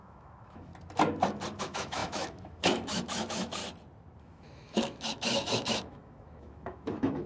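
Hand-tool work on a pellet grill's metal hopper as its screws are undone and the hopper is worked free: three bursts of rapid clicking, about a second each, and a shorter one near the end.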